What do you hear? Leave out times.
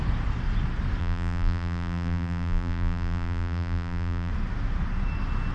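Steady city traffic noise: a continuous rumble of cars and buses.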